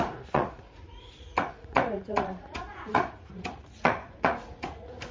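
Regular sharp knocks, about two a second, with a short pause near the start. A brief voice sounds in the middle.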